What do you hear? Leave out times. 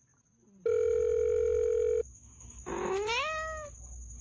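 Telephone keypad tones beep rapidly several times.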